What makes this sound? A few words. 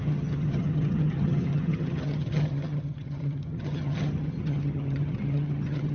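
vehicle engine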